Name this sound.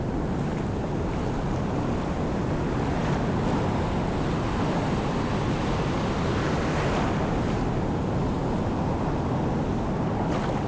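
ocean waves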